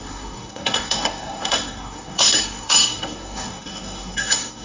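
Metal clicks and clinks as the parts of a bench oil friction-test machine are handled and fitted by hand, about eight separate knocks. The two loudest, about halfway through, ring briefly like struck steel. The machine's motor is not running.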